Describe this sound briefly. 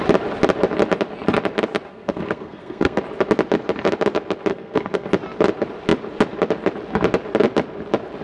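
Fireworks display.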